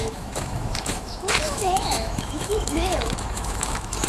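Footsteps crunching on a gravel road, irregular steps of people walking, with voices over them.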